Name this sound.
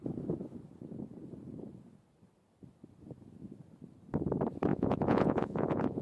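wind noise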